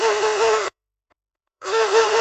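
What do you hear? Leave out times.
Housefly buzzing in flight, a steady drone whose pitch wavers up and down. It comes in three stretches separated by short silences.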